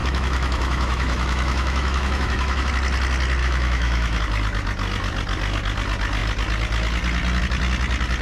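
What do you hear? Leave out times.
Diesel engine of a 1956 Caterpillar D6 9U crawler dozer running steadily and loud as the dozer crawls and pushes through brush.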